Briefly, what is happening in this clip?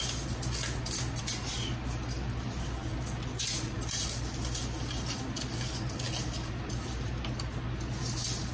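Metal spoon scraping and clinking against a mesh colander and a stainless steel pot as rice is spooned into a chicken stew and stirred: scattered clinks.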